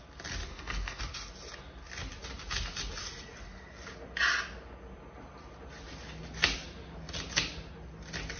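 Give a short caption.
Kitchen knife chopping a red onion on a cutting board: a run of quick, uneven taps that comes in bursts with short pauses between them.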